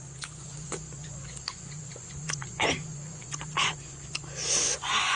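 Close-up eating sounds: sharp mouth clicks and lip smacks while fingers pull apart cooked fish, with a few short breathy bursts about four and a half seconds in.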